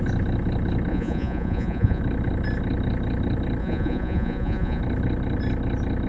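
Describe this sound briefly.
2005 Mercedes-Benz O530 Citaro city bus heard from inside the cabin: its OM906hLA six-cylinder diesel and ZF automatic gearbox running.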